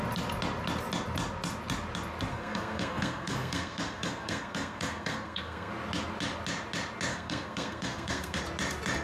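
Blacksmith's hand hammer striking glowing bloomery iron on an anvil, in a steady rhythm of about three to four blows a second.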